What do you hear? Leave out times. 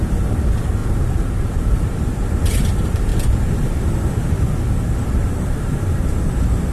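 Steady road noise of a car being driven: a low rumble of engine and tyres on the pavement.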